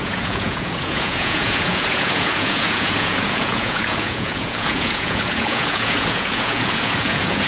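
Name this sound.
wind and water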